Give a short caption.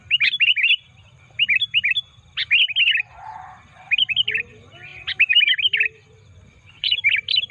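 Sooty-headed bulbul calling noisily.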